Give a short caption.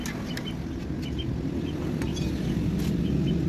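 Steady low motor rumble in the background, with a few faint, short high chirps.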